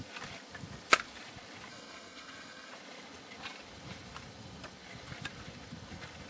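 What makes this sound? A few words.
wind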